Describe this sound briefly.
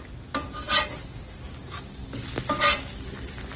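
Hash brown patties sizzling faintly on a hot flat-top griddle.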